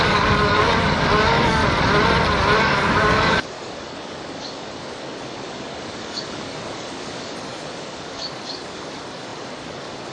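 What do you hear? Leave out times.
Natural-gas test-drilling rig running: a loud, steady mechanical din with several wavering whining tones.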